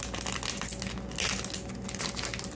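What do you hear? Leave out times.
Foil trading-card booster pack wrappers crinkling and tearing open, with cards clicking and sliding against each other as they are handled.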